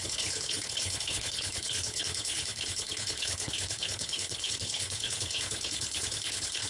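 Large Tarot Stirling engine running steadily while belt-driving a vintage Empire water pump, the pumped water pouring back into the pump's base. Steady running-water sound with a fast, even rhythm of light ticks from the running machinery.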